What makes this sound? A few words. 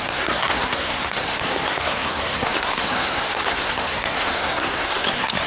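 running water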